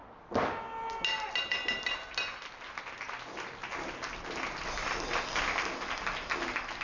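A referee's hand slaps the canvas of a wrestling ring for the final count of a pinfall. About one and a half seconds in, the ring bell is struck rapidly several times for about a second to end the match, then the crowd applauds.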